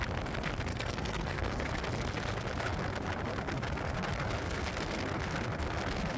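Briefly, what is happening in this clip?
Steady rush of a moving vehicle's road noise and wind, with wind buffeting the microphone.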